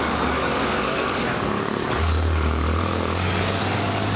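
Porsche 911 GT3 RS flat-six engine running at low revs as the car pulls slowly away, its low drone swelling louder about two seconds in.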